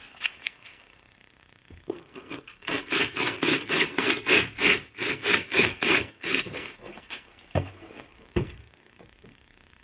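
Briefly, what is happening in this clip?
Wooden drawers on metal ball-bearing slides being pulled open and pushed shut, with knocks as the drawer fronts close against the cabinet, rubbing slides, and a run of quick, even clicks earlier on.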